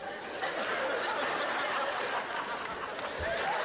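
Audience laughing in a hall, the laughter growing louder near the end.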